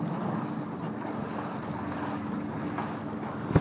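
Wind rushing over the microphone of a small sailboat under sail, with water washing along the hull; the sound is steady. A single sharp knock comes near the end.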